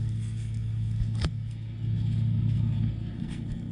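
A steady low motor-like hum, with a single sharp click about one and a half seconds in.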